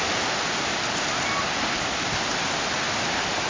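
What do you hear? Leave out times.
Ocean surf breaking on a beach: a steady wash of waves that slowly grows louder.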